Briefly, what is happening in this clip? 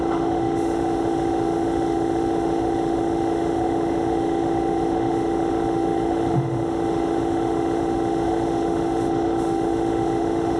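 Steady, unchanging machine hum from the spray-painting equipment feeding the paint gun.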